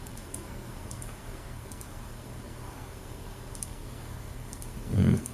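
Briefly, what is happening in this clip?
Scattered faint computer mouse clicks over a steady low electrical hum.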